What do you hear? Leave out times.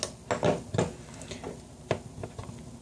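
Small screwdriver prying at a revolver's side plate: irregular light metal clicks and taps, with a few sharper clicks among them.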